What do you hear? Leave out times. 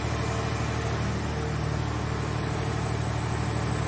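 The hydraulic power unit of a scrap car-shell baler runs with a steady hum.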